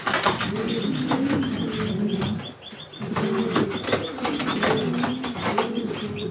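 Several domestic pigeons cooing over and over in low, wavering notes, with scattered sharp knocks and wing flaps, and a brief lull about two and a half seconds in.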